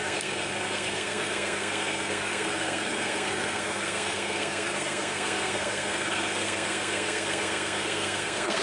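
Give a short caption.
Milling machine running, its spindle turning a boring bar for a light finishing cut in a hole in a cast iron rocker arm: a steady motor-and-spindle hum.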